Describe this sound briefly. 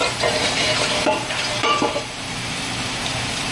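Irregular metal clinks and knocks as a ductile iron centrifugal pump case is handled and fitted onto the pump, about a dozen sharp hits spread out. Under them runs a steady shop hum, with a thin high whine.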